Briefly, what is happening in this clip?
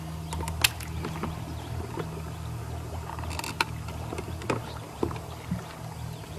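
Steady low hum of the bass boat's electric trolling motor, with a few sharp swishes and clicks from the angler's rod and reel.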